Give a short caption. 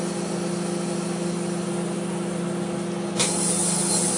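Panasonic inverter microwave oven running with a steady hum while a metal halide bulb inside it is nuked.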